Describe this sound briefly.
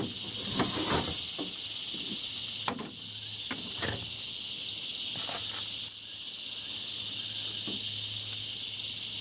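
Outdoor ambience with a steady high-pitched insect drone.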